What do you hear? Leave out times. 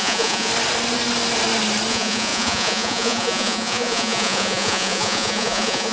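Countertop blender running at full power, crushing ice into a coffee frappé with milk, espresso and frappé powder.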